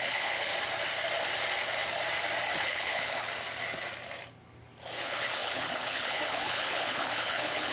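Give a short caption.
Electric motor and gears of a corded, battery-powered walking toy elephant running with a steady whir as it walks and swings its trunk.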